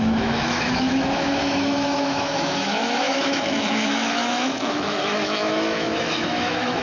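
A Toyota Supra and a Subaru Impreza launching off the drag-strip start line and accelerating hard away, their engines revving up through the gears, climbing in pitch and dropping back at each shift.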